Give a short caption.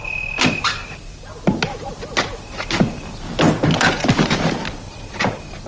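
Apartment door opened and someone stepping in.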